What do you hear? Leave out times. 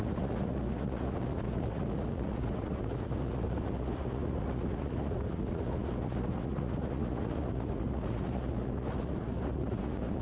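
Steady wind and road rumble from a car driving at highway speed, with wind buffeting the microphone.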